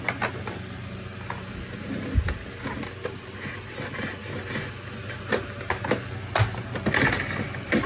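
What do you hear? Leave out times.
Clicks, taps and rattles of the plastic housing of an Electrolux JetMaxx canister vacuum cleaner being handled with work gloves, as the exhaust grille over the filter is unclipped.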